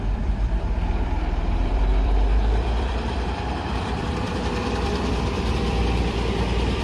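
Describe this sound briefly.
Caterpillar 14H motor grader's diesel engine running under load as it blades loose sand, a loud, steady low rumble.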